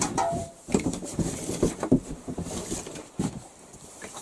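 Wooden kindling sticks being picked up and knocked together on a wooden floor: a short pitched squeak at the start, then a string of irregular knocks and clatter.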